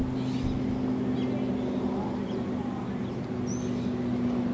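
A steady low hum of a few held tones, with a handful of faint, short, high bird chirps over it, one rising chirp near the end.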